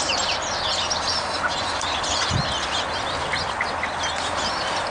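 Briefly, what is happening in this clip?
Outdoor garden ambience.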